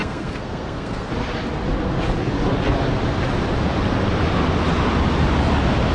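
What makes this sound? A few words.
ocean surf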